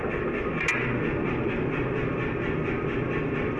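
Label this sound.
forging hammer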